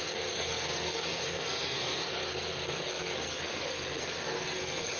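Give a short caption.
Dense, continuous din of many people clapping and banging on metal plates and utensils from crowded apartment balconies, a collective salute to frontline workers against the coronavirus.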